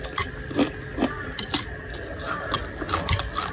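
Close-up eating sounds of someone eating noodle soup: wet chewing and mouth smacks, with a scatter of short, sharp clicks at irregular intervals.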